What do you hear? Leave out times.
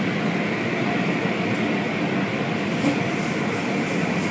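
Automatic tunnel car wash heard from inside the car: water spray and spinning brushes scrubbing against the body make a steady rushing noise.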